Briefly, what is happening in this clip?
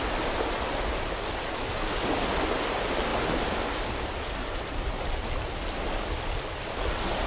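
Sea waves washing onto a beach.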